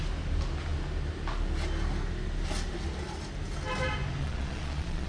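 A steady low rumble with a few light clicks, and one short horn toot about three and a half seconds in.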